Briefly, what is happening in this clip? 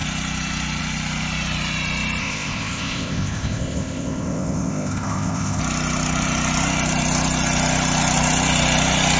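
Small engine of a power weeder running steadily under load as its rotary tines churn the soil.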